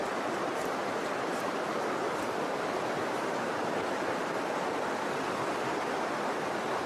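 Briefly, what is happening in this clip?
Steady rush of a clear mountain river running over rocks and riffles.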